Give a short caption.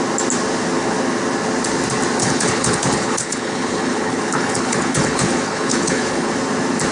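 Computer keyboard typing: several quick runs of keystroke clicks with short pauses between them, over a steady background hum.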